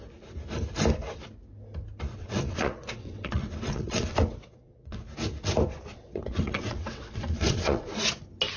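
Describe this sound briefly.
A kitchen knife chopping radish on a cutting board in irregular knocks.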